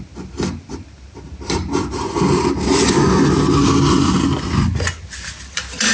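Plastic scraper scraping old silicone off a shower tray seam in short strokes, followed by a denser stretch of scraping or rubbing lasting a few seconds, and one sharp click near the end.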